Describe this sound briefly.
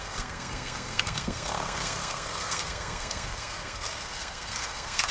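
Street-cart cooking sounds: repeated light clicks and knocks of utensils over a steady hiss.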